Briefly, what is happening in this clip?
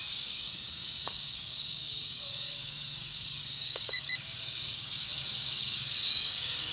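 Syma X5UW quadcopter's small motors and propellers whining steadily at a high pitch as it hovers, the pitch drifting up and down.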